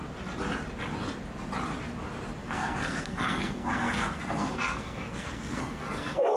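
Pit bulls playing: a run of short panting and huffing breaths, then one short, loud dog vocalisation near the end.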